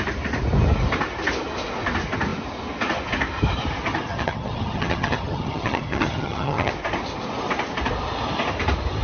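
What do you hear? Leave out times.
Intermodal freight train rolling past at close range, its wagons' wheels clacking over the rail joints in a long run of rapid knocks.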